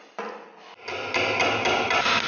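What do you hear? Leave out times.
Hand tools working on the kukri's rusted tang and wooden handle: a few separate light taps and knocks.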